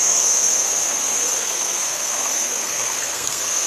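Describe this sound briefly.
Steady high-pitched chorus of insects, unbroken throughout.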